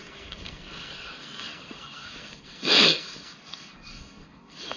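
A person's short, sharp sniff through the nose about three seconds in, the loudest sound, over steady wind noise.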